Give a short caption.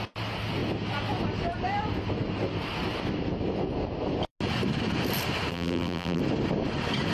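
Wind noise and rustling on the microphone.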